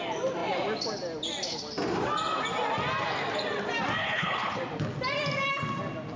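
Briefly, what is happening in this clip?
A basketball dribbled and bouncing on a hardwood gym floor during live play, with players and coaches shouting, all echoing in a large gym.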